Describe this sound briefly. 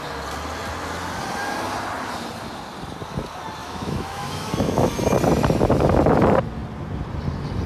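Mack Cruiseliner semi tractor's diesel engine pulling away and accelerating hard onto the highway, heard from inside a nearby car over its own road noise.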